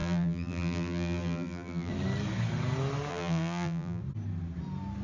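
Demolition derby cars' engines revving up and down, more than one at a time, with a thin high squeal sliding downward for about a second and a half, starting about half a second in.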